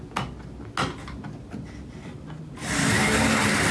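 Two sharp clicks, then about three seconds in OO gauge model locomotives start running on the track with a steady motor whir.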